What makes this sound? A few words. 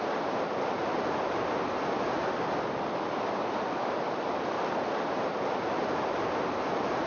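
noise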